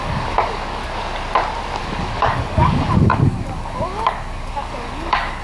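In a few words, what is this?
wood chopping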